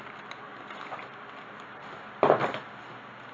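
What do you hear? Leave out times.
Hands rummaging among objects on a shelf: light handling knocks and clicks.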